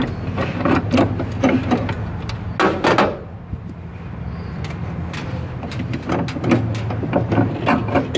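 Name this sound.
hand tools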